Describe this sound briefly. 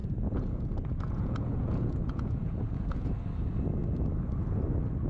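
Mountain bike riding fast over a dirt singletrack: steady wind rushing over the camera microphone and tyre rumble, with frequent short clatters as the bike rattles over bumps.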